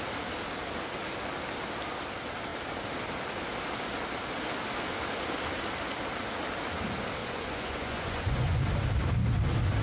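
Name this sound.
rain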